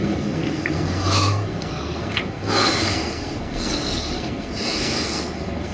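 A person breathing audibly close to the microphone, with a short hissing breath about once a second.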